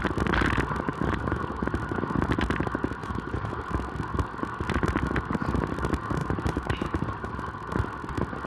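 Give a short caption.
Wind buffeting the microphone and tyre and road noise from a road bicycle riding at speed.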